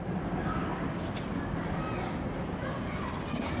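Steady rushing noise of a person sliding fast down a steel slide, body and clothes rubbing along the metal chute, with faint voices in the background.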